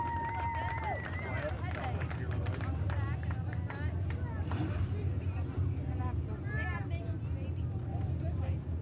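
Indistinct voices of people talking over a steady low engine drone.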